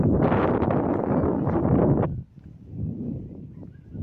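Gusty wind buffeting a phone's microphone: a loud rushing rumble for a little over two seconds that drops off abruptly, then lighter buffeting.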